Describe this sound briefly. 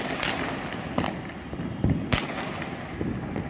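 Many firecrackers and aerial fireworks going off together: a near-continuous, irregular run of sharp bangs and crackles.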